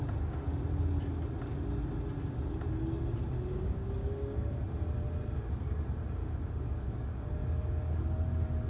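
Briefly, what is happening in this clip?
Coach engine and road noise heard from inside the cabin.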